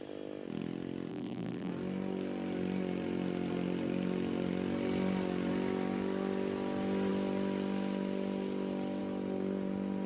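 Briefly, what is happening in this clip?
Honda walk-behind lawn mower's four-stroke engine running steadily under load as it cuts long grass.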